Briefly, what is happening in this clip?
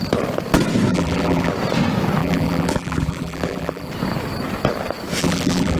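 Jelly-Fish King 9-shot fireworks cake firing.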